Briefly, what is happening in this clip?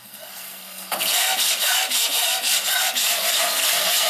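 Hypercube-derivative CoreXY 3D printer making very fast travel moves: its stepper motors and belts buzz and whine as the print head shuttles back and forth. The sound comes in three long runs with short pauses between them.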